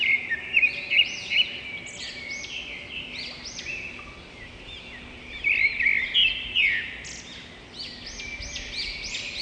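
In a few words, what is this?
birds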